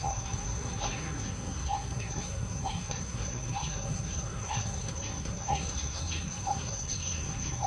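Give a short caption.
Outdoor forest ambience.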